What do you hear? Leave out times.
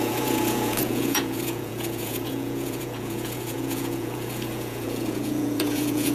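Delta 46-700 wood lathe running with a steady motor hum as its speed is turned down to the minimum setting of about 500 RPM.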